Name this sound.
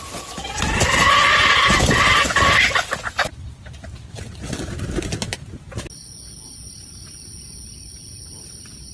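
rooster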